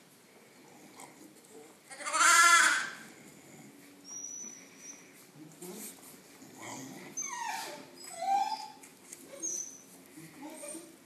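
Animal calls from a dog and lambs during bottle-feeding: one loud call about two and a half seconds in, then several short calls falling in pitch near the end.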